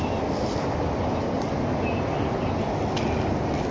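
Steady low rumbling noise, with a few faint short high chirps.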